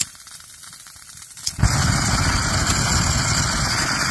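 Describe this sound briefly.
A small click.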